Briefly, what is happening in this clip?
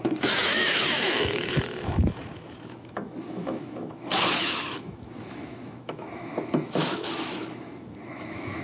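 Cordless drill-driver backing out the screws that hold a subwoofer's metal grille, in about six short whirring bursts, one per screw.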